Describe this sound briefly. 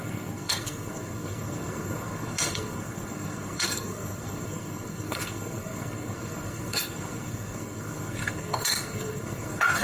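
Steel spoon clinking against stainless steel bowl and tray while sauce is spooned out.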